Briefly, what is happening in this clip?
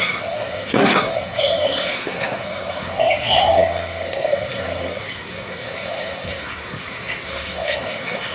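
Caged doves cooing over and over in repeated phrases, with faint chirps of other small birds.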